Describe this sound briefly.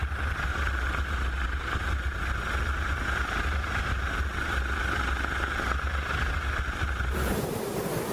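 Storm wind and sea noise, with wind buffeting the microphone.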